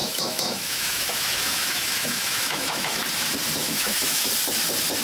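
Busy Chinese restaurant kitchen: a loud, steady hiss of food frying over high-heat burners.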